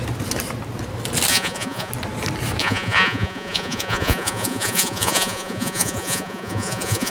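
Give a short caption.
Small objects being handled: a run of light clicks, taps and crinkling.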